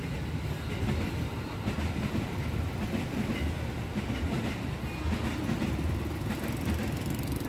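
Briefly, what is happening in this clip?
A passing train, a continuous low rumble with a steady run of clattering knocks.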